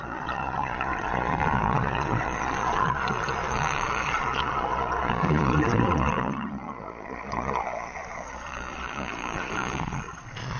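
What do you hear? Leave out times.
Underwater bubbling of a compressor diver's exhaled air, breathing off a surface-fed hose.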